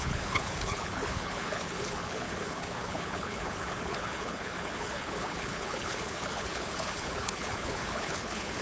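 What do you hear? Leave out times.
Steady rushing of flowing water.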